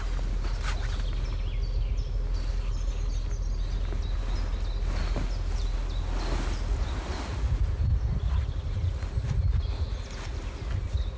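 Canvas tent fabric rustling and flapping as it is pulled and spread out, with faint bird chirps and low rumbling noise from about seven seconds in.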